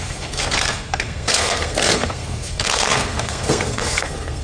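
A sheet of paper rustling and crackling in a series of short bursts as it is handled and unfolded.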